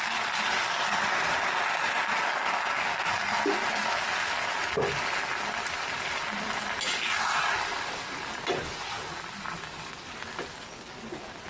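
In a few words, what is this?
wok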